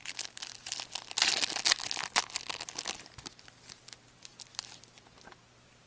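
A hockey card pack's wrapper being torn open and crinkled by hand. The crackling is loudest in the first half and dies away after about five seconds.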